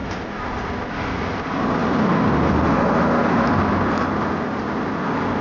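Street traffic noise, with a car passing close by: a rush of engine and tyre noise that swells about one and a half seconds in and fades away a couple of seconds later.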